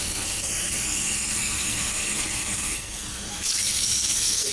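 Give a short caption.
Water from a tap running into a plastic container and splashing into an aluminium basin below, as the container is rinsed and refilled.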